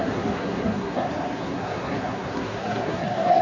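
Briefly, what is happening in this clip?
Tram running along street tracks.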